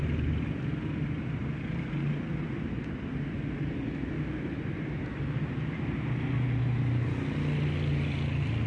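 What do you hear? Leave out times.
City street traffic: cars and motorcycles passing on the road alongside, a continuous rumble with low engine hum.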